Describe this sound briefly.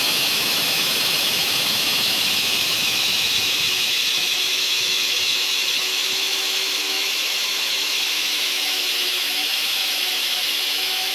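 Electric core drill with a 4-inch concrete hole-saw bit running steadily under load, the motor's whine mixed with the bit grinding through the concrete.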